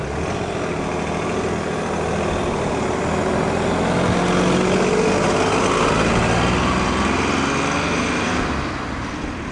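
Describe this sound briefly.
Škoda Fabia Combi driving along and approaching, its engine note and tyre noise growing louder as it nears. This happens in three takes.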